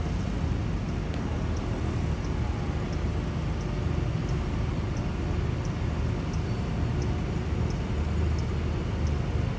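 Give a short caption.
Steady low engine rumble of an idling vehicle, with street traffic noise around it.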